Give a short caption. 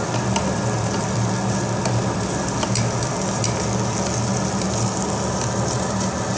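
Marinated duck meat sizzling on a round tabletop grill grate, with a steady low hum underneath.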